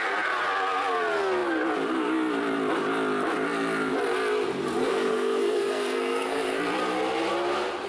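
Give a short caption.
Sports prototype race car's engine at full throttle on a hill climb, its pitch climbing and dropping again and again as it revs out and changes gear.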